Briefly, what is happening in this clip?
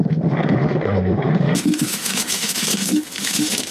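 Muffled underwater noise while diving, gurgling bubbles and breathing through a surface-supplied air line.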